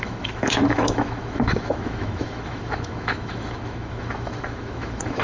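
A person biting into and chewing a whole raw lemon, peel and all: a cluster of crunching bites about a second in, then scattered small chewing clicks.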